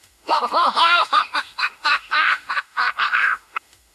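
A person laughing in a run of short bursts, starting about half a second in and stopping shortly before the end.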